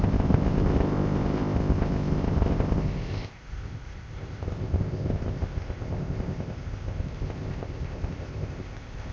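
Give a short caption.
Heavy wind buffeting on the microphone over a vehicle's running engine, filmed while riding along a road.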